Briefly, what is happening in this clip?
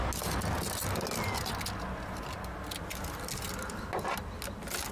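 Car keys jingling on their ring, with a run of light clicks and knocks as they are handled at the dashboard.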